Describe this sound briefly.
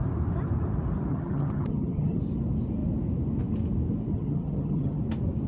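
Steady roar of engine and air noise inside a passenger jet's cabin, with a low hum underneath.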